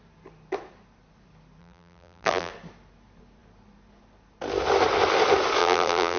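A small personal blender is switched on about two-thirds of the way in and runs loudly, grinding red chilies, bird's eye chilies, garlic and dried shrimp with a little water into a paste. Before it starts there are a few light clicks and one knock.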